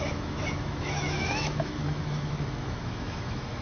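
Electric motor of a battery-powered ride-on toy ATV running in spells as it drives over grass, with a brief high wavering tone about a second in.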